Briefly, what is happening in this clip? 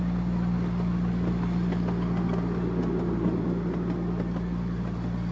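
Miniature railway train running: a steady low drone with a rumble of noise over it.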